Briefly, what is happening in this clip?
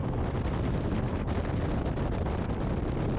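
Mariner outboard motor running at speed on a small speedboat, with wind buffeting the microphone.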